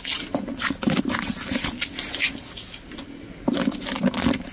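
Handling noise from a leather handbag and its small metal zipper padlock: light rustling and scattered clicks, with a sharper click about four seconds in.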